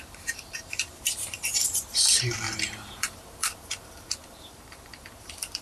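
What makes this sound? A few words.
plastic parts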